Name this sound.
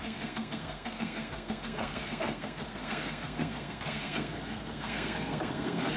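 steam train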